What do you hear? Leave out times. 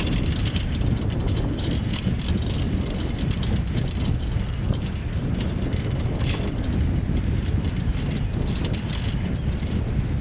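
Wheels of a dryland rig pulled by a husky team, rolling over a rough dirt forest track: a steady low rumble with many small clicks and rattles.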